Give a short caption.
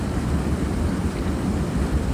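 Small waterfall pouring into a pool: a steady rush of falling, churning water.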